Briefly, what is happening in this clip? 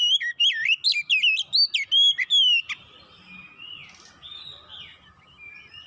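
Oriental magpie-robin singing.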